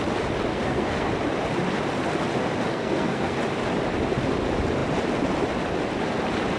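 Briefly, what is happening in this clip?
Steady rushing splash of water churning at the open edge of the pond, an even noise with no breaks.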